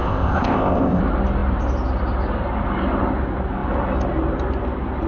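A steady low rumble, with a few light clicks as a small screwdriver and fingers work the door-lock rod clip.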